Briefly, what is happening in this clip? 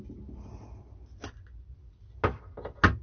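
Lid being worked off a metal tin of filler: a string of sharp metallic clicks and knocks.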